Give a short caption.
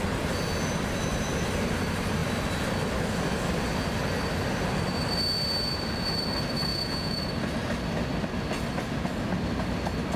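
Manifest freight train of tank cars and covered hoppers rolling past, a steady rumble of wheels and cars with high, thin wheel squeal that comes and goes as the train works through the curve.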